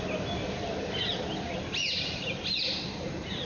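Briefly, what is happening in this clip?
Birds chirping, with short calls scattered irregularly throughout over a faint steady background.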